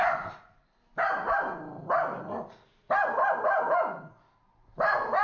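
White Spitz-type pet dog barking in loud, repeated bursts, about half a dozen with short pauses between them.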